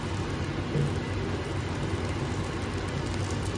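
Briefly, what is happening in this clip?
Egg and tortilla sizzling steadily in oil in a nonstick pan.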